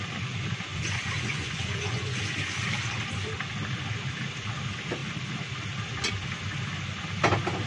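Water boiling in a lidded wok used as a steamer over a gas burner, a steady hiss, with two light clicks in the second half.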